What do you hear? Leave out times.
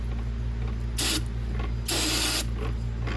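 Aerosol brake cleaner sprayed in bursts into an open rear differential housing, washing the gear oil off the ring gear and carrier.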